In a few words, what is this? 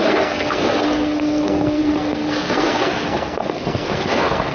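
wind and waves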